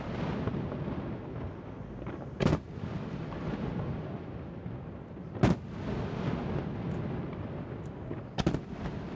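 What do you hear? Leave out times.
Aerial firework shells bursting.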